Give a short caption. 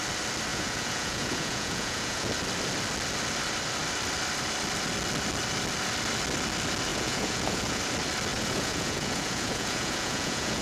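Motorcycle cruising at a steady speed: the engine runs evenly under a constant rush of wind noise on the bike-mounted microphone.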